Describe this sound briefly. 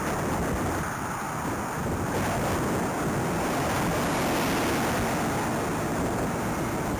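Steady wind and road noise rushing over the microphone of a moving camera.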